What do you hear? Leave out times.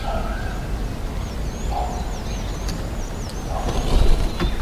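Birds calling in the open.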